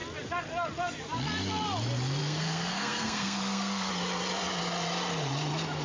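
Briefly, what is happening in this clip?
Off-road 4x4 engines working through rough trial sections.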